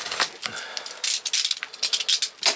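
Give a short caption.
Plastic postal mailer bag crinkling and rustling as it is handled and pulled open.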